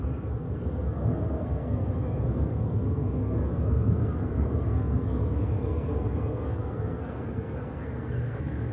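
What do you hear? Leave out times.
Background ambience.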